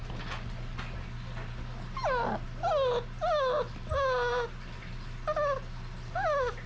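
A 33-day-old basset hound puppy whining: six short whimpers over about four seconds, each falling in pitch, the fourth one drawn out. A steady low hum runs underneath.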